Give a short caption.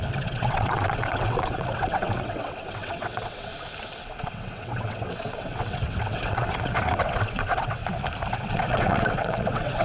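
Scuba divers breathing through their regulators underwater: a steady muffled gurgle.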